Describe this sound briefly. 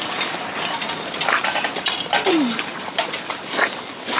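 Irregular soft footsteps and rustling clicks.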